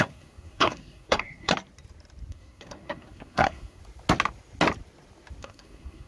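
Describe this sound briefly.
A knife chopping through a raw duck on a wooden chopping block.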